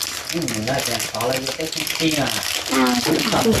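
Thin plastic snack packet crinkling as it is squeezed and shaken empty onto a plate. Voices talk over it, louder near the end.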